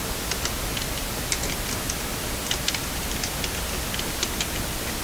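Computer keyboard keys clicking in short, irregular runs as a word is typed, over a steady background hiss.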